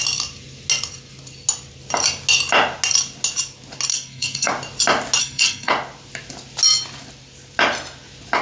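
A metal spoon scraping and tapping against glass bowls in a quick run of clinks as chopped green onion and herbs are scooped from one bowl into another. The taps thin out near the end.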